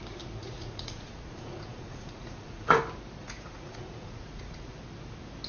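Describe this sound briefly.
Clicks, taps and light metallic clinks of small pen-kit parts being handled and fitted together while a bolt-action pen is assembled. Sharp knocks come at irregular times.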